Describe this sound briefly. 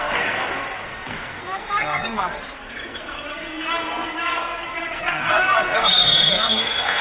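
Basketball dribbled on a hardwood gym court, with voices calling out in the echoing hall.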